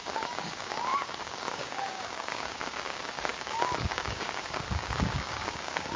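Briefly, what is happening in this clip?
Light rain pattering on the ground.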